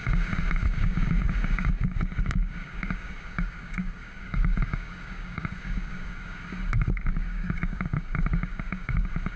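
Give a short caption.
Mountain bike rolling fast down a gravel dirt trail, heard from a helmet camera: tyres crunching over the gravel, many small clicks and knocks from the bike and the camera rattling over bumps, and wind rumbling on the microphone.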